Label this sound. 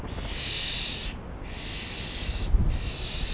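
starling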